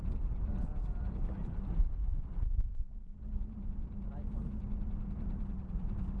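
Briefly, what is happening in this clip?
Outboard motor running steadily at trolling speed on an aluminium fishing boat, a low rumble mixed with wind and water noise. A steady low hum from the motor comes through in the later part.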